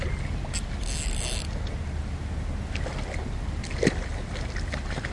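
Light water splashing as a hooked carp is drawn over the landing net, with a short splashy burst about half a second in and a few small knocks and clicks, over a steady low wind rumble on the microphone.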